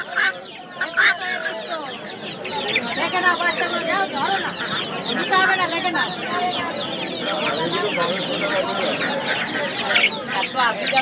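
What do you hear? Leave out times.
Chickens clucking.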